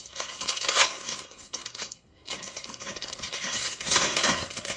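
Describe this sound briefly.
Plastic cheese-slice packaging crinkling and rustling in irregular bursts as a processed cheese slice is peeled out of its film wrapper.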